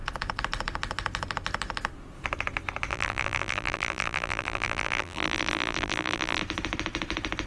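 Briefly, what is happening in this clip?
Typing on a GMK67 mechanical keyboard with lubed Akko Cream Yellow V3 linear switches, a polycarbonate plate, foam and tape mods and Cherry-profile keycaps. The keys give a fast, dense run of muted, creamy clacks in several bursts, broken by brief pauses.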